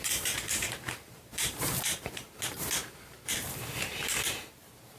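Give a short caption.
A 4-inch brayer rolled back and forth through bronze acrylic paint over a Gelli plate and stencils, making a rapid, clicky crackle in bursts, with two quieter pauses between rolls.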